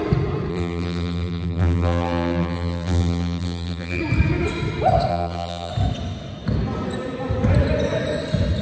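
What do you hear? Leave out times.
A basketball bouncing on a sports-hall floor in repeated knocks, with players' voices calling across the echoing hall during a game.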